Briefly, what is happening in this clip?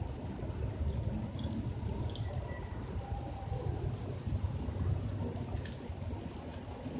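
Crickets chirping at night: a steady, high-pitched trill that pulses rapidly and evenly without a break.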